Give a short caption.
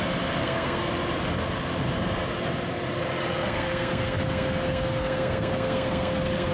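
Kubota DC105X combine harvester running steadily as it drives and harvests through flooded rice, its engine and threshing machinery making a continuous drone with a steady whine over it.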